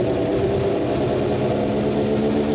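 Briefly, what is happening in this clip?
Dodge Ram pickup's Cummins straight-six diesel at full throttle pulling a weight-transfer sled, loud and steady.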